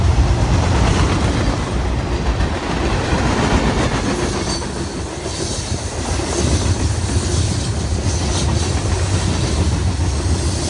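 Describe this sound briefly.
Freight train cars rolling past close by: a steady rumble of steel wheels on the rails, with scattered clicks as the wheels cross the rail joints.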